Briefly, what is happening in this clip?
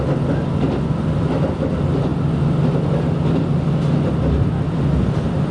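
Inside a KiHa 125 diesel railcar under way: a steady low diesel engine drone over the even rumble of wheels on rail.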